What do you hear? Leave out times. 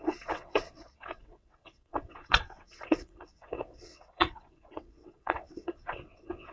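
Close-miked chewing of a mouthful of food with the lips closed.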